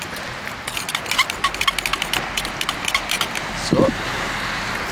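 A metal spoon clinking and scraping against a stainless steel bowl as it stirs thick red spice paste, with rapid irregular clicks that stop after about three and a half seconds. About four seconds in comes one short falling sound, the loudest moment, followed by a steady hiss.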